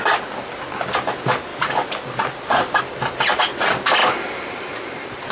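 Hands pressing and tapping on the clear acrylic plate of a stamping press tool as a rubber stamp is pushed onto card: a string of light clicks and taps, with a short rubbing scrape near the end.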